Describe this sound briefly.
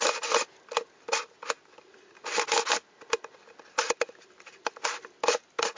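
Plastic pieces of a Twist Ball puzzle clicking: scattered single sharp clicks as the ball is pressed together.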